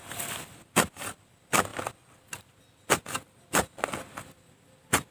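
Long-handled digging spade with a narrow iron blade stabbed again and again into grassy soil: about six sharp strikes at uneven intervals, with soil and roots crumbling between them.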